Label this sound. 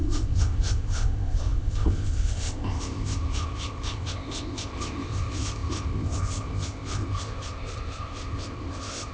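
safety razor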